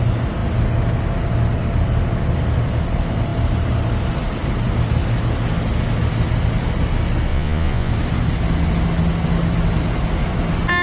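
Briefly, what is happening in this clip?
Tractor and truck engines running.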